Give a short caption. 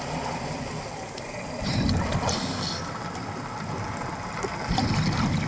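Underwater sound picked up through a camera housing: a steady rumbling hiss with several louder bubbling bursts from scuba divers' exhaled bubbles.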